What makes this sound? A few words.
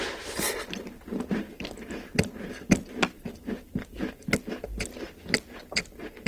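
cookie chewing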